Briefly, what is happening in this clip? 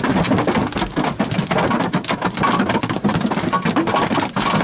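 Large wind-driven hail pelting a car's windshield and body, heard from inside the cabin: a loud, dense, unbroken clatter of hard impacts. The pounding is heavy enough that the windshield is feared to be breaking.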